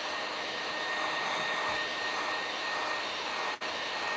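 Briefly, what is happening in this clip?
Handheld Conair hair dryer running steadily: a constant rush of air with a steady high whine from its motor, drying fresh spray paint on a stencilled canvas.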